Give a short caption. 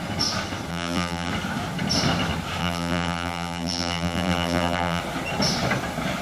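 GWR 4575-class 2-6-2 tank locomotive No. 5552 running slowly as a light engine, its steam chuff mixed with a rumble of wheels on rail.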